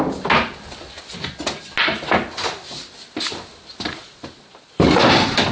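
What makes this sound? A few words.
handling noise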